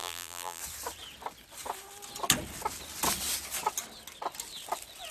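Domestic hens clucking in short repeated calls, with a sharp knock near the middle and a brief rustle of a plastic bag just after.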